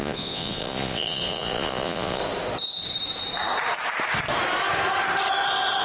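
Basketball game on a gym court: a ball bouncing, sneakers squeaking in many short high chirps on the hardwood floor, and players' voices calling out, all echoing in the hall.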